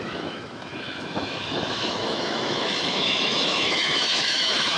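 Turbine engine of a radio-controlled model jet in flight: a steady rushing whine that grows louder and higher over the last couple of seconds as the jet comes in low.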